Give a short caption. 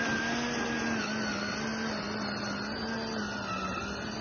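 Homemade remote-control weed trimmer running: the motor spinning its cutter whines steadily, and the pitch dips and recovers as it cuts through tall grass.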